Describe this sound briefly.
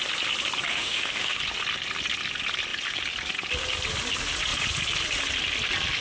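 Marinated chicken pieces deep-frying in hot oil, with a dense, steady crackling sizzle.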